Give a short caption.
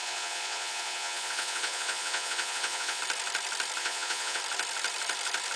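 Toyota 9060 electric sewing machine stitching a row of decorative stitches through denim.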